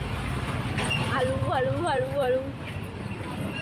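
Steady low rumble of vehicle engines in street traffic, with a woman's voice talking over it for a couple of seconds.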